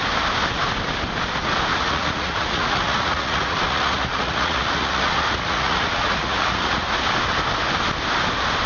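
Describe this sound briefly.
Steady wind rush and road noise of a vehicle driving at freeway speed, heard through an exterior-mounted action camera, with wind buffeting the microphone.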